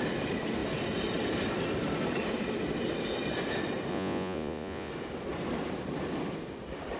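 Amtrak passenger train's stainless-steel cars rolling past, wheels clattering over the rails with a faint high ringing. It thins out about four seconds in as the last car goes by, leaving the train's fading rumble.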